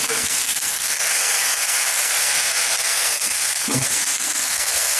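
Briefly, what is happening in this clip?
Ground-beef burger patties frying on a hot, oiled plancha.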